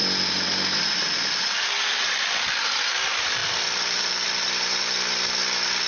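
Corded electric drill boring through a concrete wall, running continuously under load with a harsh grinding noise; the motor's pitch shifts about half a second in and again around three and a half seconds in.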